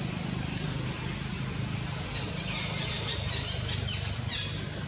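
Outdoor ambience: a steady low hum, with a flurry of short, high, falling chirping calls from an animal between about two and a half and four and a half seconds in.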